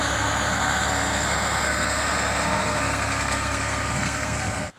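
Massey Ferguson 260 Turbo tractor's diesel engine running steadily as it pulls a rotary tiller through the soil. The sound cuts off suddenly near the end.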